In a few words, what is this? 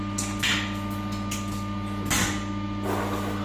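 eggshell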